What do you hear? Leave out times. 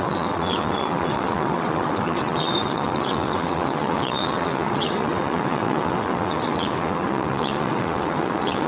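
Birds chirping in short, high calls over a steady background noise.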